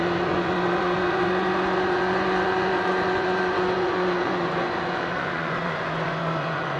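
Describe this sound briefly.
Engine of a small vehicle heard onboard while it is driven around a short circuit. The engine note holds steady.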